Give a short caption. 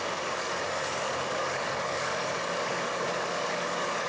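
Loram rail grinder working along the track: a loud, steady rushing noise of grinding on the rails over a steady low hum from the machine.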